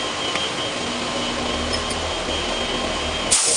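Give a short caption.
Heavy machine-shop machinery running with a steady low rumble and a thin high whine.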